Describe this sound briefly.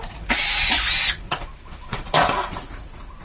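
Short knocks and scrapes of wooden cabinet parts being handled on a workbench.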